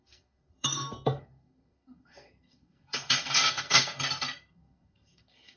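Handmade Bolesławiec stoneware ladles and serving spoons clinking together: one ringing clink about a second in, then a longer clatter of several pieces knocking against each other about three seconds in as they are set down.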